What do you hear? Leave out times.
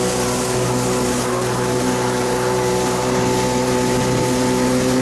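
1993 Kawasaki 650SX stand-up jet ski's two-stroke twin engine running at a steady cruising speed over a steady rushing noise.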